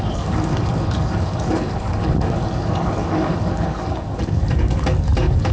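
Carrot halwa simmering in sugar syrup in a kadai, a faint steady bubbling, with a spatula stirring and scraping the pan. One sharp knock about two and a half seconds in, and a few light clicks near the end.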